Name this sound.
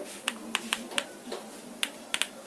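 clicks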